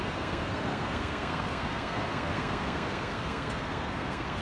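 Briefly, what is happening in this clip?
Steady roar of Niagara Falls.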